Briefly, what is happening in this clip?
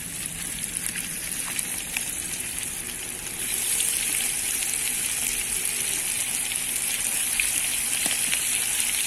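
Flour-dredged fish frying in very hot oil in a skillet over a wood fire.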